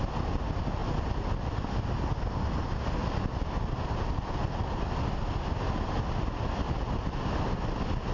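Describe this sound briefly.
Steady rush of wind and road noise on a helmet-mounted camera's microphone while riding a Honda Varadero motorcycle at a constant cruising speed, with the engine's drone underneath.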